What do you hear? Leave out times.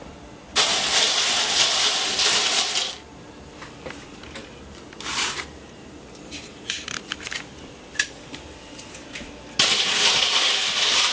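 Crisp fried tortilla chips tossed with metal tongs in a large stainless-steel bowl: dry rustling and crackling with clicks of the tongs against the steel.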